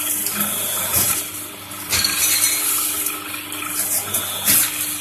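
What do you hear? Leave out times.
Paper plate making press running: a steady electric hum with several sharp metal knocks and clanks as the dies close and open.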